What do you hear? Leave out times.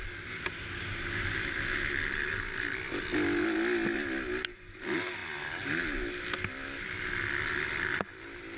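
Motocross dirt bike engines revving hard, the pitch climbing and dropping back over and over as the bikes accelerate around the track.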